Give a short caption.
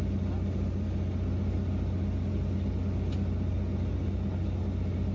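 Steady low rumble and drone of a moving passenger train, heard from inside a former Japanese National Railways coach.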